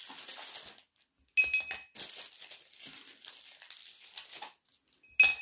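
Ice cubes dropped one at a time into a tall empty drinking glass: two sharp clinks with the glass ringing briefly, about one and a half seconds in and near the end, with soft rustling in between.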